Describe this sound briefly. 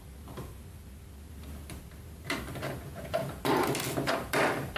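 Small 3D-printed plastic gears and frame parts clicking and rattling as they are handled and pressed together by hand.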